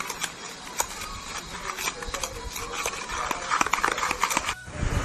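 A metal spoon stirring thick chocolate glaze in a plastic bowl, tapping and scraping against the bowl in small irregular clicks.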